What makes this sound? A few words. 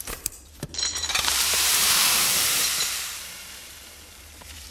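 pouring salt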